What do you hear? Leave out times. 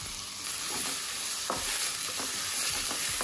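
Chopped onions sizzling in hot butter and oil in a stainless steel pan, stirred with a wooden spatula that knocks and scrapes against the pan several times.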